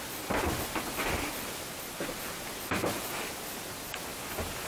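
A few scattered knocks and light thuds, about four in all, the sharpest about three seconds in.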